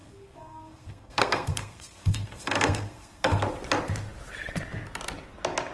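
A short rising run of faint tones, then a series of sharp knocks and clattering hits, several in quick succession, that thin out near the end.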